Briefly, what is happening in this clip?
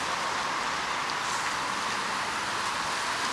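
Steady freeway traffic noise.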